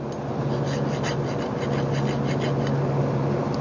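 Hand file scraping in quick short strokes across a small metal strip to take the burrs off, about three or four strokes a second; the file is getting dull. A steady low hum runs underneath.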